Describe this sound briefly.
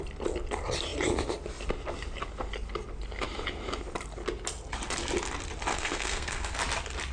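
Close-miked chewing of a mouthful of spicy green papaya salad with rice noodles and shrimp.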